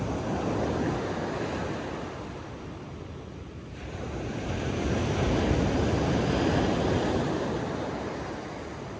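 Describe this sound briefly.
Sea surf, waves washing in and drawing back.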